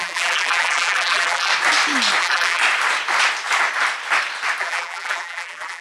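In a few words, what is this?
applause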